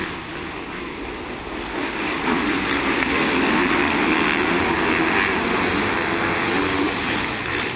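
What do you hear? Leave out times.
A pack of motocross bikes at high revs, many engines together.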